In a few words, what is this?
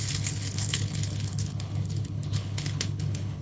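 frying fish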